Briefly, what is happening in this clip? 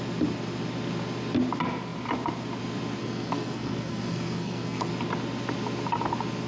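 Steel gears and shafts of a T5 manual transmission clinking and knocking as the gear stack is worked into its aluminium case, in scattered short metal clicks over a steady low hum.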